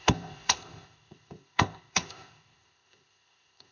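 Hammer striking a punch held against an epoxy-sealed hole in a metal sign plate, driving out the cured epoxy patch: four sharp blows in two pairs about a second and a half apart, then a few lighter taps.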